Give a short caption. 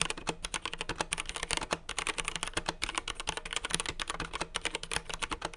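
Continuous fast typing on a Keychron K8 mechanical keyboard with tactile Gateron Brown switches and ABS keycaps: a dense stream of key clacks with a few brief pauses.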